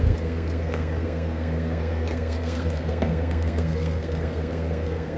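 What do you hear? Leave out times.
Hands handling a cardboard box, with scattered small clicks and rustles over a steady low room hum.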